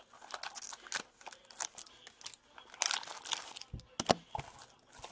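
Foil-wrapped hockey card pack and its box packaging crinkling and rustling in the hands, with a denser burst of crackling about three seconds in and a few sharp clicks a second later.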